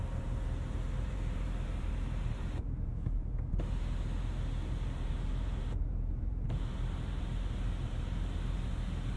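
Electric motor of a car's panoramic sunroof shade running as it slides open: a steady whirr with a faint whine in it, briefly dipping twice, over a low steady hum inside the cabin.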